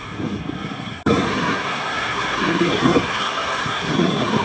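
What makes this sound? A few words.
tractor engine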